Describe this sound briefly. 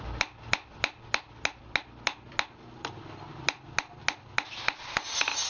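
Hand hammer forging a red-hot steel bearing ball held in tongs on an anvil.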